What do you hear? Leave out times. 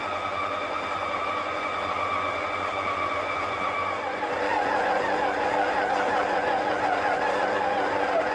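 Electric stand mixer with a flat beater running steadily, mixing crumbly flour, butter and milk into a dough, with a steady motor whine.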